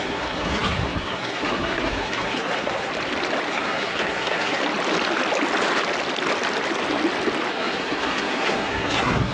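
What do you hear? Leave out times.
Shallow, muddy floodwater running fast over a gravel riverbed, swollen by a flash flood: a steady rushing hiss. Gusts of wind buffet the microphone now and then.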